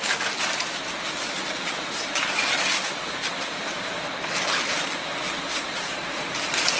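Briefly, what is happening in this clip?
Steady room background noise, with scattered light knocks and clatter of white foam takeaway boxes being handled in a blue plastic crate, and faint voices.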